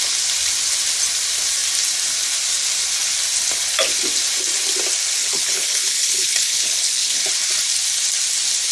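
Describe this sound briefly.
Mixed vegetables sizzling in oil in a stainless-steel saucepan, stirred with a spoon that scrapes and knocks against the pan.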